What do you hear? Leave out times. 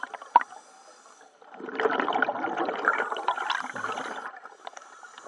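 Scuba diver breathing through a regulator underwater.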